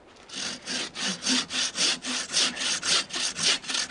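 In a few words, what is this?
bow saw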